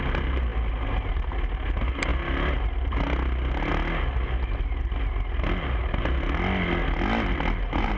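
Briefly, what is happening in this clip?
Dirt bike engine revving up and down as the bike is ridden over a rough trail, heard from a camera mounted on the bike. Frequent knocks and rattles from the bumps run through it.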